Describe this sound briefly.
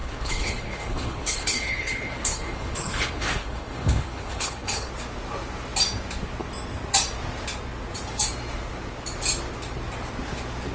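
Ritual rattle with a small bell.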